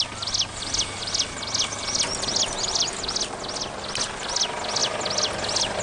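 A bird repeating a sharp, high, falling chirp about three times a second, very evenly, over the low steady running of a Ford Endeavour's engine as the SUV crawls over rough ground.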